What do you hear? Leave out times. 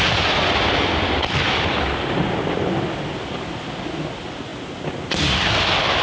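Aerial firework shells bursting in the sky.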